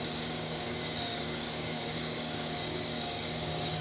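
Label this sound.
tractor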